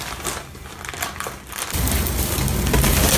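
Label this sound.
plastic bag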